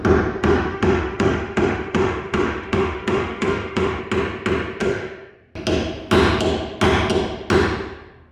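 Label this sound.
hammer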